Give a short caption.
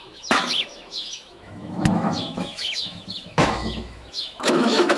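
Birds chirping, with several sharp knocks.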